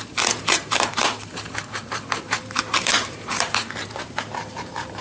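Rabbit digging and scratching in loose sand in a glass tank: a run of short, scratchy strokes, a few a second and uneven, loudest about half a second in and again about three seconds in.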